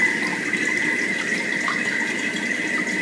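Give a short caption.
Saltwater reef aquarium's water circulation: a steady trickle and rush of moving water with a constant humming tone underneath.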